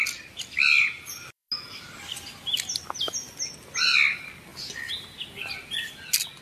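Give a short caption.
Birds calling.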